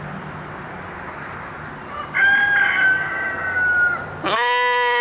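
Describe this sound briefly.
Katahdin sheep bleating.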